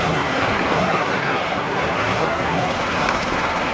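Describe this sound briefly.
Sikorsky S-70i Black Hawk helicopter, its twin turbines and main rotor running continuously.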